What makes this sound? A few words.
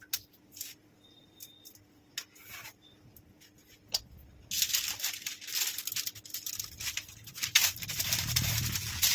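baking paper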